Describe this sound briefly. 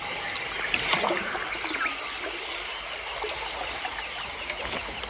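Tropical rainforest ambience.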